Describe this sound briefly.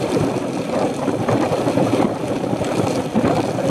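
Wind rushing over a bicycle-mounted camera's microphone as a road bike rides along at speed: an unsteady noise that rises and falls.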